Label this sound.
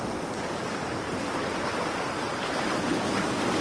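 ocean surf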